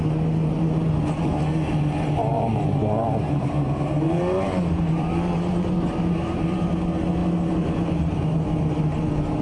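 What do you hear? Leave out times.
Ski-Doo two-stroke E-TEC snowmobile engine running at a steady trail speed, heard from the rider's seat.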